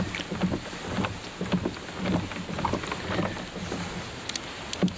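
Wind rumbling on an action camera's microphone, with scattered knocks and small splashes as a small brown trout is lifted from the water and handled.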